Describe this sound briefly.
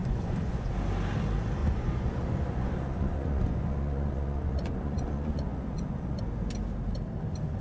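Car engine and road noise heard from inside the cabin while driving, a steady low rumble.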